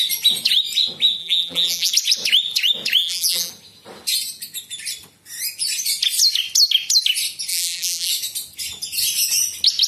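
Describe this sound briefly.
Caged prinia (prenjak) singing loud, very fast trills of rapidly repeated high notes, in long runs broken by short pauses.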